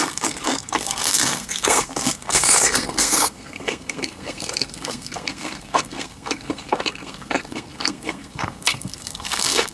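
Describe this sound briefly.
Close-miked eating: crisp crunching bites and chewing of battered, deep-fried giant chili peppers, with rapid crackles from the fried batter and a couple of louder, longer crunching bites.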